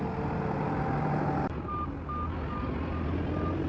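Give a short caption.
Diesel engines of a Shantui crawler bulldozer and dump trucks running under load while the dozer pushes dirt.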